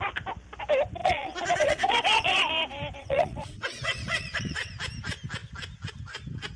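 Loud laughter: a long run of rapid ha-ha pulses, with a voiced stretch swinging up and down in pitch in the first half.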